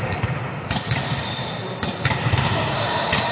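Volleyballs being hit and bouncing on a sports-hall floor: irregular thuds and slaps, several a second, with a few short high squeaks.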